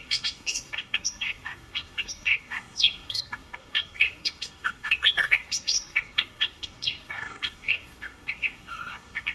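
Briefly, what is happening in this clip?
Bulbul of the kind called นกดอกแตง in Thai (merbah lekir in Malay) singing as a trapping lure call.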